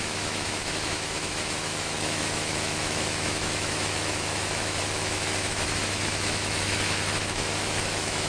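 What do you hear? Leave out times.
Propeller airplane's piston engine running steadily in the climb after take-off, its drone holding one pitch throughout over a continuous rush of wind and air noise.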